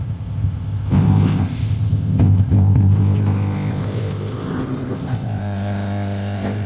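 Historic rally car's engine at full throttle passing close, loud from about a second in, its revs climbing steadily with brief dips for gear changes about five seconds in and near the end.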